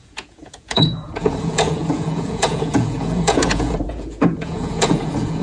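Domestic electric sewing machine starting about half a second in and running steadily, its motor humming under rapid needle ticks, with a short change in the middle, as a seam is begun with stitches forward and back (a backstitch).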